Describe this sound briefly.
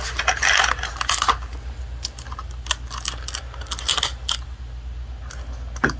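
A Mini Brands blind ball's plastic capsule being pried apart and its glossy printed plastic wrap torn at the seam.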